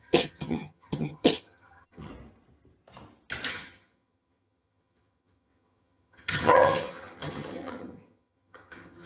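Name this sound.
knocks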